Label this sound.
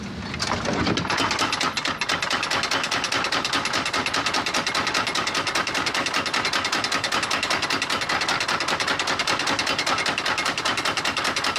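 power hammer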